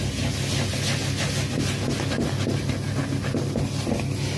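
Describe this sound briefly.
A spoon working flour into stiff biscuit dough in a bowl.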